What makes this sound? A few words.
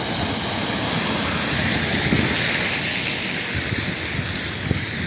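car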